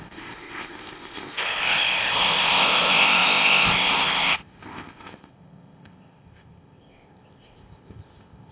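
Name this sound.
drill, trowel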